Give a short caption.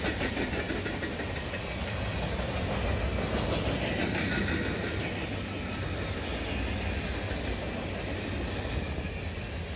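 Freight train cars rolling past at close range, their steel wheels running on the rails with a steady, continuous rumble.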